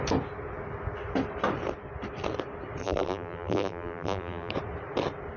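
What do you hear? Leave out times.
Chewing sounds from a person eating roasted duck and vegetables.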